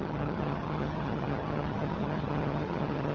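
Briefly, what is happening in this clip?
Vehicle engine heard from inside the cab, running steadily with a constant low hum.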